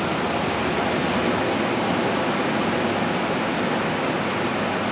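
Steady rushing noise of ocean surf, with a short drop-out about a third of half a second in, after which the rush continues evenly.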